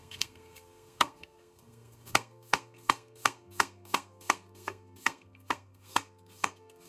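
Kitchen knife slicing daikon radish on a plastic cutting board: sharp knocks as the blade hits the board. A few spaced cuts come first, then a steady run of about three cuts a second.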